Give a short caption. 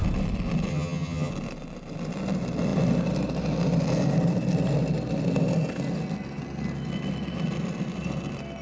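Heavy stone floor slab grinding as it slides aside to open a hidden passage.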